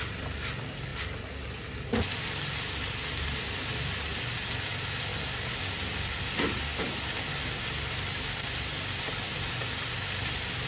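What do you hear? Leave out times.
Carrot, onion, chikuwa and chikuwabu pieces sizzling in oil in a frying pan, a steady hiss.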